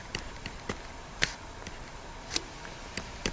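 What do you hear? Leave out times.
Stylus tapping and scratching on a tablet screen during handwriting.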